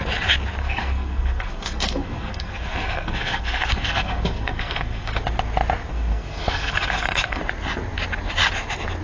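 Scraping, rubbing and sharp clicks of an action camera being handled and set down, over a steady low rumble.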